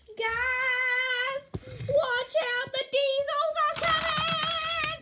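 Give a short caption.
A child singing a string of long held notes, several of them wavering in pitch, as a dramatic tune.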